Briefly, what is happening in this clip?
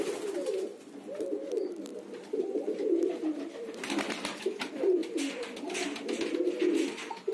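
A flock of domestic pigeons cooing continuously, many low coos overlapping with no break.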